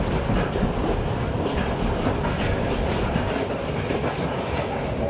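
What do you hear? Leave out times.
Steam-hauled heritage passenger train heard from its carriages: carriage wheels clattering and rumbling on the rails.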